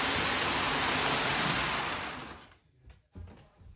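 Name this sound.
rain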